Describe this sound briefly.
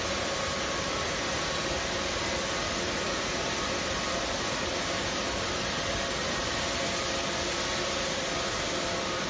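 High-speed paper rewinder running, winding a roll of brown kraft paper: a steady, even machine noise with a few faint steady tones humming through it.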